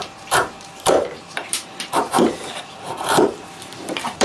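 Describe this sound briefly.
A chisel chopping into a wooden stick with a few irregular sharp knocks.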